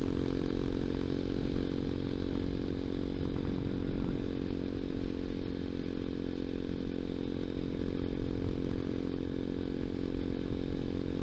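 Single-cylinder four-stroke engine of a small Grom-style motorcycle with a Zongshen ZS190 engine, running steadily at cruising speed.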